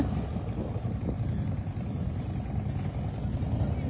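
Motorcycle engines running close by, a steady low rumble, with a short laugh just after the start.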